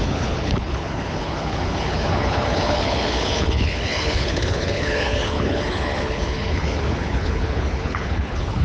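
City street traffic ambience: vehicles running past with a steady low rumble, and a pitched engine note rising in the middle. Two sharp knocks stand out, the louder about three and a half seconds in.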